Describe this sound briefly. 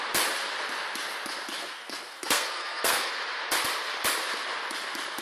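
Fireworks going off in quick succession.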